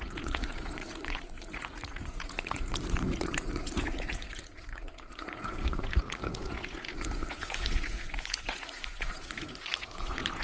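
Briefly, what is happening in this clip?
Wet rubbing and squishing sounds right on a binaural microphone: ASMR sounds for tentacles massaging the head.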